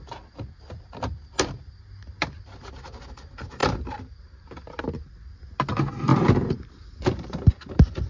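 Plastic steering-column trim in a Ford F-250 cab being pried and pulled loose by hand: a string of clicks and knocks as the clips pop, with a scraping rustle about five and a half seconds in and a few sharp knocks just after.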